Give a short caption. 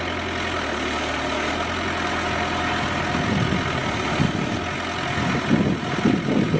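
Kubota B7800 compact tractor's diesel engine running steadily.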